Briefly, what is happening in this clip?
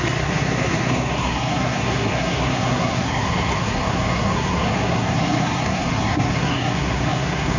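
A small engine running steadily at a constant speed, with a few short knocks.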